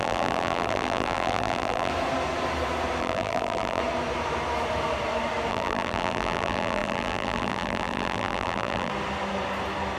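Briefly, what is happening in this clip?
Sydney Trains double-deck electric train passing on the viaduct track.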